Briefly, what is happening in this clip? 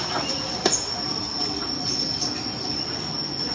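Insects droning, a steady high-pitched tone, faint, with a few short chirps and scattered light clicks over it.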